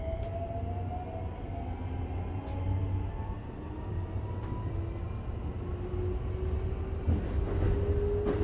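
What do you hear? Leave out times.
Keikyu 1000 series electric train pulling away, heard inside the car.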